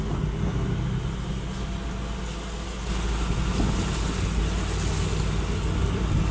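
A sailing yacht's inboard diesel engine running steadily at low speed, a constant low rumble that gets a little louder about three seconds in, then cuts off suddenly near the end.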